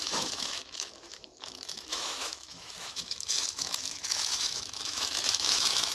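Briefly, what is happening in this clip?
A clear plastic bag tied shut over a potted cactus cutting, crinkling and rustling in irregular bursts as it is handled and carried.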